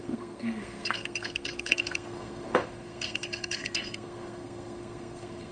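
A metal spoon scraping and clinking inside a glass jar of fried garlic, in two short spells with a single knock between them; a faint steady hum underneath.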